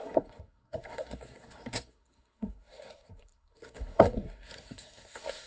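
Paper being handled and trimmed on a work table: short bouts of rustling and tapping, with a sharp snap a little over three and a half seconds in followed by a longer rustle.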